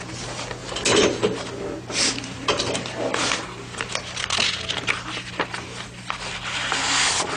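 Loose sheets of paper rustling and crinkling as they are shuffled and turned over, with scattered soft taps and one longer rustle near the end. A steady low electrical hum runs underneath.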